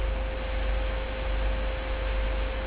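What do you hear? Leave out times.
Steady electrical hum from the recording setup: a low hum with a thin, unchanging tone above it. No clicks or other events.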